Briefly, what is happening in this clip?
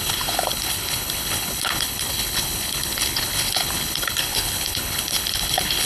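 Small, newly lit campfire of dry twigs and kindling crackling, with scattered sharp pops over a faint hiss.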